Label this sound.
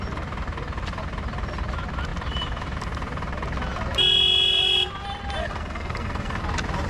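vehicle horn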